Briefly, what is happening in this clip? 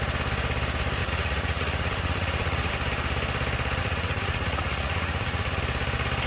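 The sawmill's 15.8 Predator single-cylinder gasoline engine idling steadily, with no change in speed.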